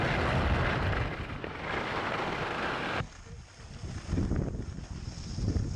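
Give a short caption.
Wind buffeting a Purple Panda lavalier microphone with its foam wind muffler, on a skier going fast into the wind: a dense, continuous rush.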